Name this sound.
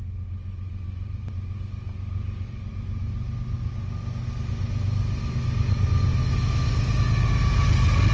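freight train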